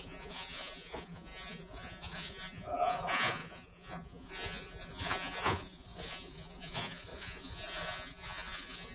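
Plastic packaging bags crinkling and plastic shelf spacers clicking against each other as they are handled, in quick irregular crackles. A brief pitched sound comes about three and a half seconds in and a dull thump about five and a half seconds in.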